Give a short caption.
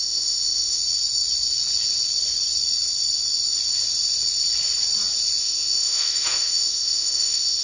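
Steady, high-pitched chorus of insects chirring without a break.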